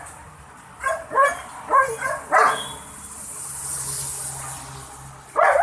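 Dogs barking from kennel cages in a series of short barks, then a pause of about three seconds and more barks near the end.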